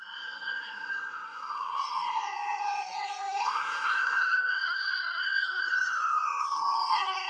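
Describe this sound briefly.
Fire department emergency siren wailing.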